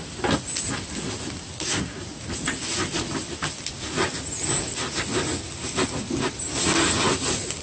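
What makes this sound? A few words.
leaves rubbing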